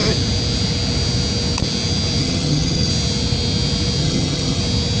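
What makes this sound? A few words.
baseball mitt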